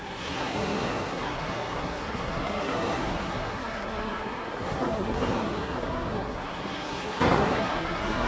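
Small waves breaking and washing up a sandy shore, with wind buffeting the microphone; the surf swells and fades, with a sudden louder surge about seven and a half seconds in.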